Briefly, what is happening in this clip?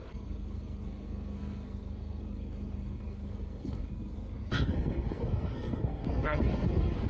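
Car engine and road noise heard from inside a slowly moving vehicle.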